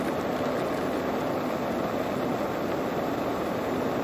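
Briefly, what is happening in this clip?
Steady trickling of filtered water from a squeeze-pouch water filter into a plastic bottle.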